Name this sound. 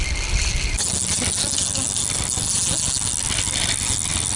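fishing reel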